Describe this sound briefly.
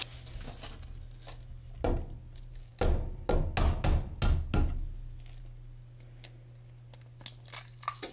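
Sliced sausage rounds sizzling steadily in hot oil in a nonstick frying pan.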